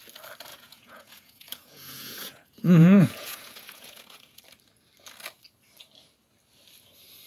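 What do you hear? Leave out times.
A mouthful of fried chicken sandwich being chewed with faint crunches, alongside the crinkle of its aluminium foil wrapper and a paper bag.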